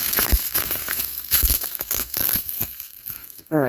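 Plastic bubble wrap crinkling and crackling as it is pulled open by hand, with a quick run of sharp crackles over the first two and a half seconds that then die away.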